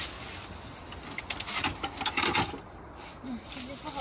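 Rustling and knocking as a foil-backed bubble insulation mat and a bed board are lifted and folded back, with a cluster of louder clatters about two and a half seconds in.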